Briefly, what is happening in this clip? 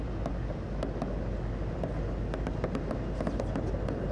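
Steady low rumble of a ferry under way, with many short faint clicks and pops scattered over it.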